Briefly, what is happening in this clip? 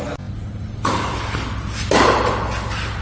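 Tennis ball struck by rackets in a rally.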